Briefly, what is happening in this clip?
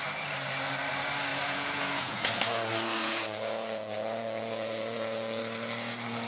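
Rally car at speed on a gravel stage.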